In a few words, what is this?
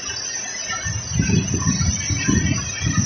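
hiss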